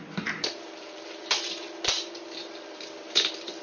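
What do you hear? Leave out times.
Irregular clicks, snaps and knocks of the plastic housing of a Nespresso coffee machine being handled and pried apart, some with a metal tool. A faint steady hum runs underneath.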